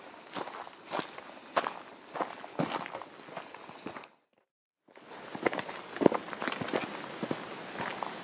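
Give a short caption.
Footsteps of a hiker walking at a steady pace on a dry, stony trail, each step a short crunch.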